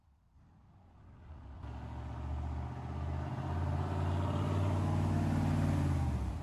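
Full-size pickup truck's engine running close by, growing louder from about a second in with a steady low note. The sound cuts off suddenly near the end.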